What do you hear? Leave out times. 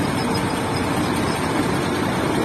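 Doosan DX340LCA crawler excavator's diesel engine running steadily under hydraulic load as it digs and swings.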